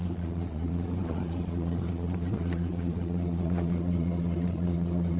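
Boat's Oldsmobile 455 Rocket V8 idling, a steady low drone with no change in speed.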